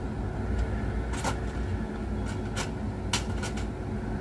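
A handful of light clicks and knocks, the sharpest just under three and a half seconds in, over a steady low hum.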